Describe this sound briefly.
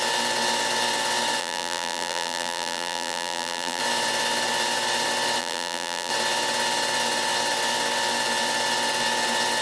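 Film projector running: a steady motor whine with several high tones over a constant mechanical whirr and clatter.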